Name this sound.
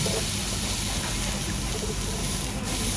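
sizzling meat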